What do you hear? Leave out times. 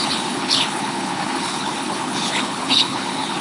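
A flock of mynas calling.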